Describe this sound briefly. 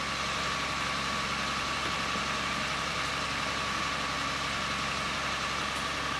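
A fire engine running steadily with a low engine hum.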